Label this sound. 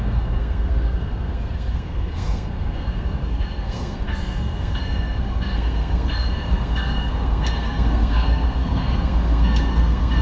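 freight train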